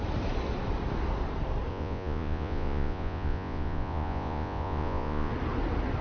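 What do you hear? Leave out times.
Steady wind rush buffeting the microphone of a cyclist's camera at about 30 km/h, mixed with tyre and passing-traffic noise.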